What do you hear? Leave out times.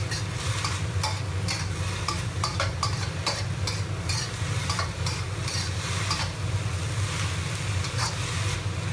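Shredded potatoes sizzling in oil in a hot wok as they are stir-fried.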